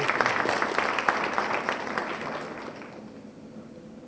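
An audience applauding, which fades away over about three seconds.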